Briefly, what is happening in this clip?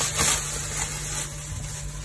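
Thin plastic bag rustling as it is opened by hand.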